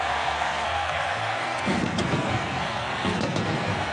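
Stadium crowd cheering steadily after a Buccaneers touchdown, with sharp bangs from the Raymond James Stadium pirate ship's celebration cannons, a pair about two seconds in and another pair a little after three seconds.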